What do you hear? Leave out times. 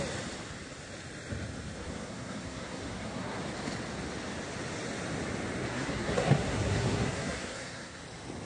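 Small waves breaking and washing up a sandy beach, with wind on the microphone.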